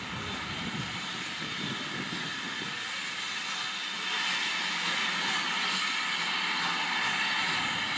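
A steam locomotive, GWR Manor class 4-6-0 No. 7820, letting off steam in a loud, steady hiss. The hiss swells about four seconds in and cuts off sharply near the end.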